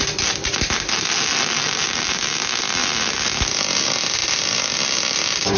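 MIG welder tacking a steel hub onto a steel plate: a few short crackling bursts in the first second, then a steady crackling hiss of the arc for about five seconds. Near the end the arc stops and a wire brush starts scrubbing the fresh weld.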